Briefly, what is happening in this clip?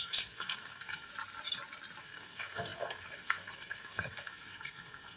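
Soup simmering in a saucepan on a gas stove, with a steady hiss and fritters reheating in oil in a wok behind it, crackling sharply a few times.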